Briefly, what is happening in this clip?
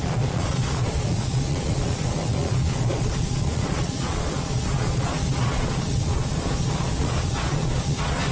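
Airbrush blowing a steady hiss of air over a freshly painted lure to dry the paint.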